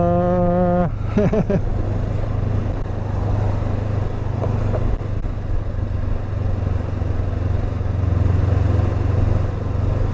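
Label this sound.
motorcycle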